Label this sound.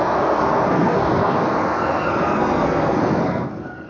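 waves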